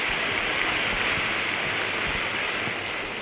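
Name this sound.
rain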